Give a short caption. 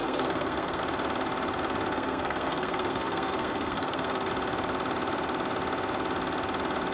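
Super 8 film projector running steadily, a mechanical whir with several steady tones in it and no change throughout.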